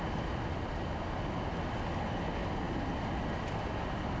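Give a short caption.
Vehicle driving slowly through deep snow: a steady low rumble of engine and tyre noise, heard from inside the cabin.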